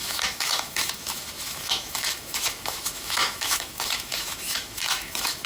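A Lenormand (baralho cigano) card deck being shuffled by hand, with irregular soft snaps and flicks of the cards several times a second, the sharpest about three seconds in.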